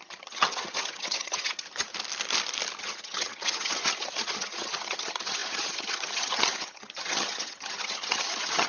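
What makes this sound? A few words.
plastic bag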